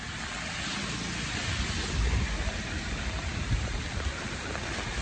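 Rain falling on a wet city street with traffic: a steady hiss of rain over a low, uneven rumble of vehicles.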